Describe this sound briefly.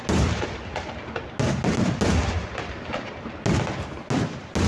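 Fireworks display.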